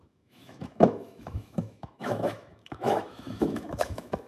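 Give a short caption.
Trading cards being handled and shuffled by hand: stiff cards sliding and rubbing against one another, with scattered light clicks and rustles.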